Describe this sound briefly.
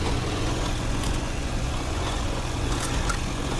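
KTM Adventure R adventure motorcycle's engine running under way at low speed on a rough dirt lane, with wind and tyre noise.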